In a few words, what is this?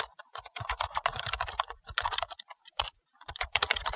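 clicks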